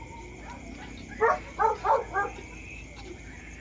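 A dog barking four times in quick succession about halfway through, over a steady high-pitched drone in the background.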